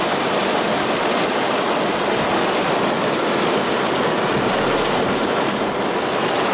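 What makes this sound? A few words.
rain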